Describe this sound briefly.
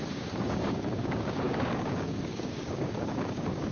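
Chitrakot waterfall's water plunging close by: a loud, steady rush of falling water and spray, with wind buffeting the microphone.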